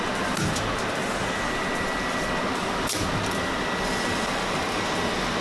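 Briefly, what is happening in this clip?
Flour tortillas being handled and laid onto aluminium foil.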